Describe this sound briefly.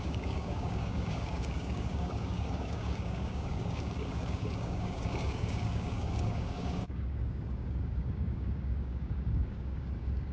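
Steady low rumble of a boat's engine.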